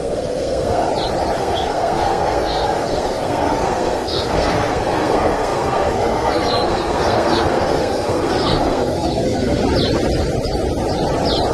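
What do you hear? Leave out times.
A bird chirping over and over.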